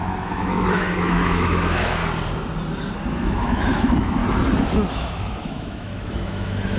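A road vehicle's engine running steadily while on the move, with wind rushing over the microphone.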